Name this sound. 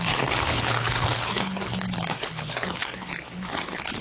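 rustling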